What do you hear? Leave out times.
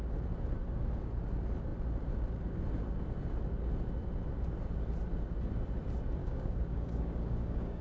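BMW R1250 GS Adventure motorcycle cruising at freeway speed: a steady, loud low rumble of wind and road noise over the bike's boxer-twin engine.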